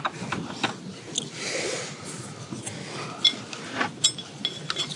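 Spoons and chopsticks clicking and tapping against metal rice bowls during a meal, a few of the taps giving a brief metallic ting, with a soft breathy hiss about two seconds in.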